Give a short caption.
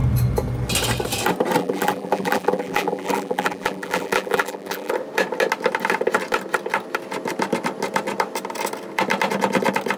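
Wooden chopsticks tossing spinach in a stainless steel bowl, with a few light clicks against the metal over a steady low hum.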